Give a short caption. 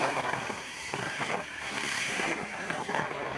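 Propeller engine of a low-wing single-engine light aircraft running steadily as the plane rolls away down the runway.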